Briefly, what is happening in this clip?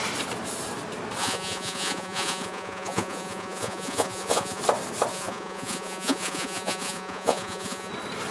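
Bristles of a long-handled EZ Detail brush scrubbing degreaser into greasy grime around an engine. The scrubbing is steady and scratchy, with scattered light taps of the brush against engine parts.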